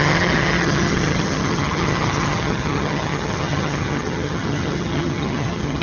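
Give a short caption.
Passing road traffic: motor vehicles going by in a steady street din.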